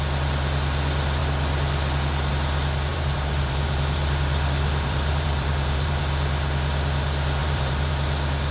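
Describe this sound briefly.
Cummins 855 Big Cam 14-litre six-cylinder diesel running steadily under load on an engine dyno.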